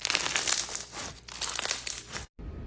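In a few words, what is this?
slime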